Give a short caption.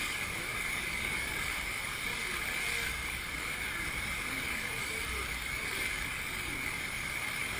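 Steady rushing of a sheet of water pumped up the slope of a FlowRider-type artificial wave, heard close to the water's surface.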